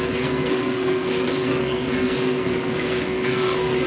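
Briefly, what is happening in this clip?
Case IH 1620 Axial-Flow combine harvesting corn under load, heard from inside the cab: a steady drone of the diesel engine and threshing machinery with a constant whine. A running crackle comes from stalks being snapped and pulled in through the corn header.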